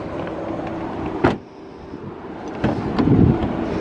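A car door on an Audi A4 slammed shut with one sharp thud about a third of the way in. Near the end comes a stretch of rougher handling noise as the front door is worked.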